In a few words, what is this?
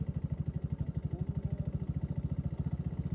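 motorcycle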